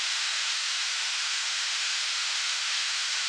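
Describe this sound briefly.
Park fountain's tall water jet spraying and falling back into its basin, a steady, even splashing hiss.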